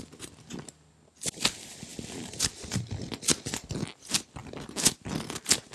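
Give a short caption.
Giant watermelon squishy, a soft polyurethane foam toy, squeezed, pressed and rubbed by hand close to the microphone. It gives a dense, irregular run of sharp crackling clicks and creaks, with a few stretches of soft rubbing.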